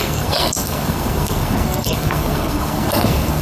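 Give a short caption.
A child eating ramen noodles with chopsticks: faint chewing and short, wet mouth clicks, scattered at irregular intervals.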